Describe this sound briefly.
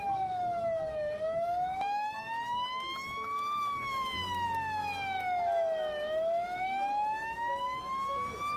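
Fire truck siren in a slow wail.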